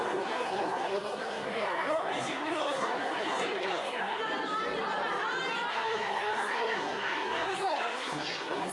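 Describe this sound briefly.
Many overlapping voices in a large, echoing hall: a crowd of spectators chattering steadily, with no single voice standing out.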